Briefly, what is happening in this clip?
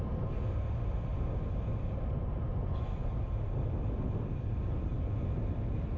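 Steady rush of riding a bicycle through city traffic: wind on the microphone, with passing road vehicles.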